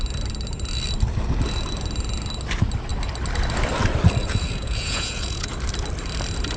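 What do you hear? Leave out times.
Fishing reel ratcheting in runs of rapid clicks while a large fish is fought on the line, over a low rumble.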